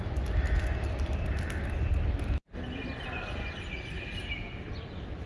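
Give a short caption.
Outdoor ambience.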